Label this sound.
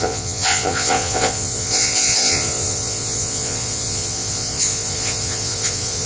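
frying oil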